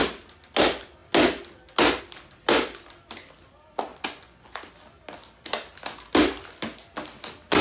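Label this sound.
laptop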